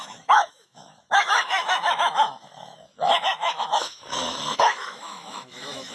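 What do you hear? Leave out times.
A dog barking and yipping in several bouts, with short pauses between them.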